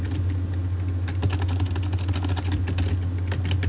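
Typing on a computer keyboard: a run of quick keystrokes, sparse at first and densest in the middle, over a steady low hum.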